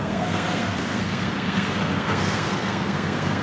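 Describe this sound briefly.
Steady rumbling ambience of an indoor ice rink during hockey play, with a few faint clacks of sticks and puck against the ice.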